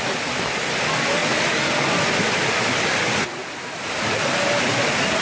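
Water rushing steadily over the limestone cascades of a waterfall, an even hiss that dips briefly a little past halfway.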